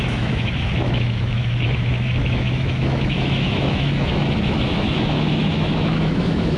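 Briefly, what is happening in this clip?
Kawasaki Z750 inline-four engine running under way at a fairly steady speed, its note stepping up and down slightly, under heavy wind rush.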